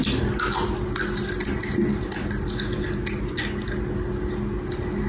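A bathroom sink tap running briefly and shutting off right at the start, then faint scattered clicks and soft mouth and handling sounds, with one sharper click about one and a half seconds in.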